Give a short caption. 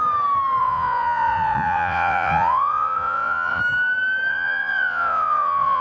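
Several emergency-vehicle sirens wailing together.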